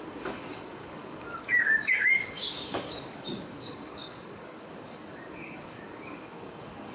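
A Sylvia warbler (fauvette) sings one short phrase about two seconds in: a few loud bending notes, then a run of about six shorter, higher notes that fade over the next two seconds. A faint outdoor hiss runs underneath.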